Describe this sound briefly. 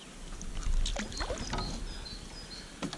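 Water splashing at the side of a small boat as an undersized carp is unhooked and slips back into the river.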